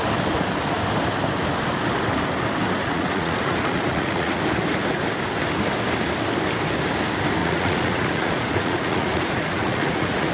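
Steady rush of water in a rocky mountain creek, poured over a small drop into a foaming pool and running over boulders.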